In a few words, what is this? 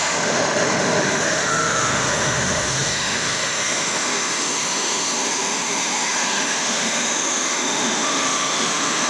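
angle grinder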